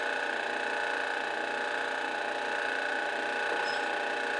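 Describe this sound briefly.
Drill press running, drilling a hole into a Glock 32's steel pistol slide: a steady machine whine with several held pitches that starts and stops abruptly.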